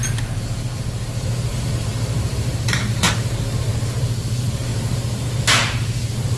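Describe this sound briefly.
Small ceramic side-dish plates being set down on a wooden table: a few short, sharp clinks and knocks.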